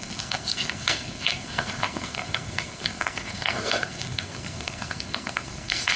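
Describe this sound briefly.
A sheet of origami paper being folded and creased by hand on a tabletop.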